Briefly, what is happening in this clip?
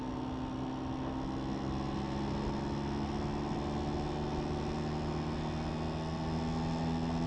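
Vespa scooter engine running under way, its pitch climbing slowly and steadily as the scooter gathers speed, with wind rushing over the microphone.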